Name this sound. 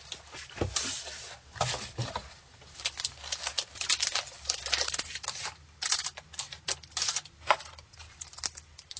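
plastic bag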